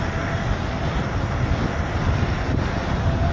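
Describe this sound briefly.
Wind buffeting the microphone and mountain-bike tyres rolling fast down wet asphalt, with a faint steady hum that rises slowly in pitch as speed builds.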